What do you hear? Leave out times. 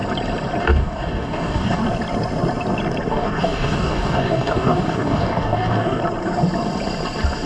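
Underwater sound through a dive camera's housing: a steady muffled rush of water.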